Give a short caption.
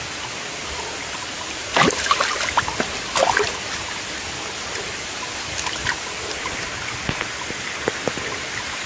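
Creek water trickling steadily.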